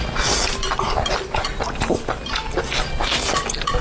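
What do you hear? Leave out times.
Close-miked eating sounds: wet chewing, smacking and slurping of noodles, mixed with frequent small clicks from chopsticks and utensils.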